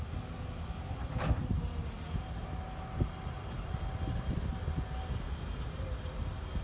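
Cat 330 hydraulic excavator's diesel engine running steadily under digging load, with a faint steady hydraulic whine. A sharp metallic clank comes about a second in, and a smaller knock near the middle.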